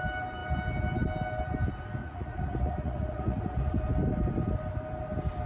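Outdoor tornado warning siren sounding, holding a steady tone made of two close pitches rather than rising and falling, with an uneven low rumble underneath.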